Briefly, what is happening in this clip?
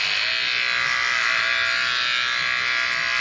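Corded electric hair clippers buzzing steadily as they cut hair, the pitch wavering as they move over the head.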